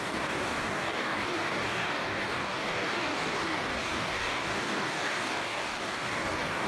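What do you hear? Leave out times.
Small sea waves breaking and washing in over a stone-paved ramp close to the microphone.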